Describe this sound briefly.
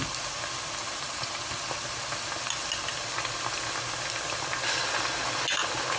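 Chopped onions and whole dried red chillies sizzling in hot oil in a stainless steel pot: the tadka stage of a dal.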